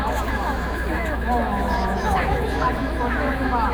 BiHu Park, Taipei City - At the lake
At the lake, A lot of people waiting for fireworks, Frogs sound, Very many people in the park, Please turn up the volume a little. Binaural recordings, Sony PCM D100+ Soundman OKM II
Neihu District, Taipei City, Taiwan, 12 April